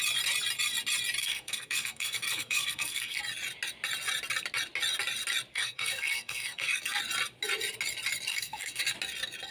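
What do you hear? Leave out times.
Two raw eggs being beaten with a metal fork in a plate.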